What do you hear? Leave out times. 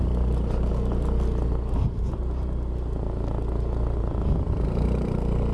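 Small motorcycle's engine running at low speed while riding over a rough, rutted dirt and rock track, with a steady low rumble.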